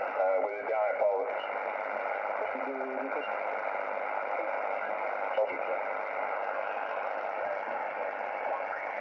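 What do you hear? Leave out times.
Single-sideband amateur radio voices on the 40 m band, received by a Yaesu FT-818 and played through a small Bluetooth speaker: thin, narrow-band speech over steady background hiss. At times the voices slide in pitch as the radio is retuned across the band.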